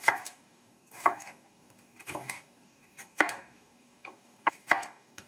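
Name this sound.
knife chopping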